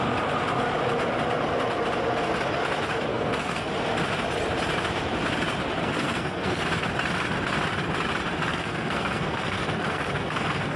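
Freight train rolling past, hauled by diesel locomotives: a steady engine rumble with the rapid, rattling clatter of wagons on the rails. It fades out near the end.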